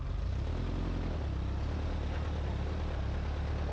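Engine of an open dune buggy running steadily as it drives over sand, a loud low drone that settles to an even level about half a second in.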